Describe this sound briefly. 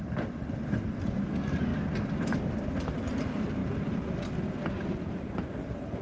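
San Francisco PCC streetcar No. 1014 running past on its rails.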